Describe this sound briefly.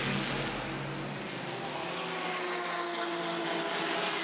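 Vintage race cars running on track, several engines at once, their pitch repeatedly climbing and dropping back as they rev.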